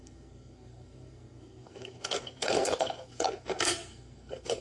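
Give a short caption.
Ice knocking and clattering against the stainless-steel bowl and lid of an electric ice shaver as it is handled.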